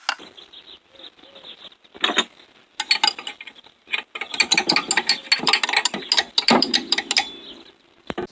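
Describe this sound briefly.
Ratchet wrench clicking while backing rusty bolts out of an electric golf-cart drive motor.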